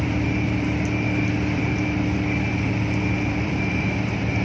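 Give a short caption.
Steady drone of marine diesel machinery: a low hum at a constant pitch that neither rises nor falls.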